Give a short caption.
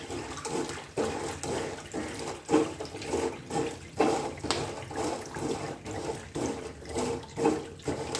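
Gas burner flame rushing under a wire-mesh strainer, with irregular clicks and rattles as a metal spoon stirs the roasting slate pencil pieces in the mesh.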